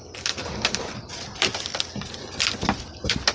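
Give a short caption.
Kitchen knife cutting through the rind of a ripe jackfruit: irregular sharp clicks and crackles as the blade works through the fruit.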